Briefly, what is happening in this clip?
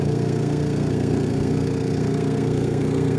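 MAXPEEDINGRODS MXR5500 inverter generator's engine running at a steady hum while carrying about 4000 watts of load.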